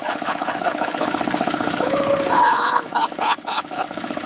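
Open single-cylinder diesel engine of a kuliglig hand tractor running under way with a rapid, even beat. A person's voice calls out briefly about two seconds in, followed by a few sharp knocks.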